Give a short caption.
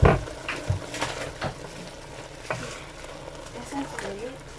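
Sliced mushrooms and onions sizzling in a frying pan, stirred and scraped with a wooden spoon.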